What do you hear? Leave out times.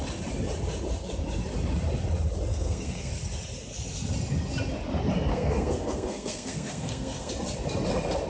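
Freight train cars rolling past close by: a continuous loud rumble with steel wheels clacking over the rail joints.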